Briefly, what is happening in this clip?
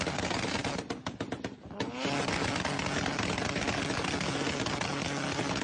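Mazda RX-7 held on a two-step launch-control rev limiter, the engine buzzing at the limiter while the exhaust pops and crackles rapidly as it shoots flames.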